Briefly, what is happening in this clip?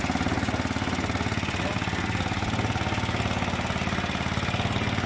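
Small engine of an old David Bradley walk-behind tractor running steadily as the tractor is driven along.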